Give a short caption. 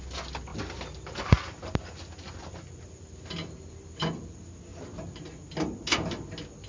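Hammer taps and metal clatter from work on the underside of a vehicle, fitting a cover over a gear-shift linkage. The knocks come irregularly.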